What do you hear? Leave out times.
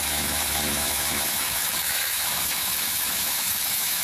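Power tool driving a 10 mm socket, spinning out the console's bolts.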